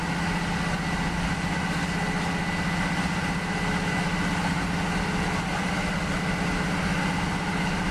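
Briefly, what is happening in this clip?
Class 156 Sprinter diesel multiple unit under way, heard from inside the carriage: the steady drone of its underfloor Cummins diesel engine with a thin high whine.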